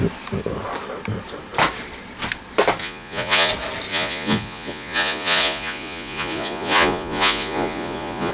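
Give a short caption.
Ceramic bowls being set down and moved about on a wooden tray table.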